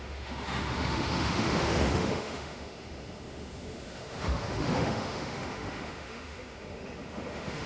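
Sea waves washing up the beach, the rush of water swelling and fading in three surges, with wind rumbling on the microphone. A brief thump about halfway through.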